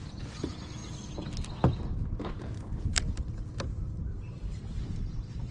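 A handful of sharp clicks and knocks from fishing tackle being handled aboard a kayak, the clearest about one and a half seconds in, over a low steady rumble.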